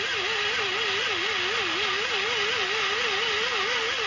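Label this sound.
cordless drill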